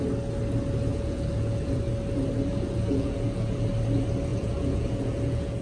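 Steady running water with a pump's hum from a tiled backyard spa, a constant mid-pitched tone sitting over a low rumble.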